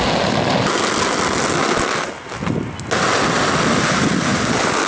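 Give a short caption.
Garden-hose spray spattering onto the fabric flysheet of a Quechua MH100 dome tent in a steady rain-like hiss.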